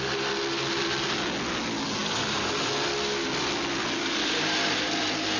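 Pack of racing karts with Briggs & Stratton Animal four-stroke engines passing at speed. Several engine notes overlap, and their pitch drops in the middle as they go by.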